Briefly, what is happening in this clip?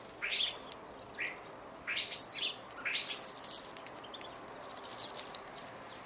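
Small garden songbirds calling.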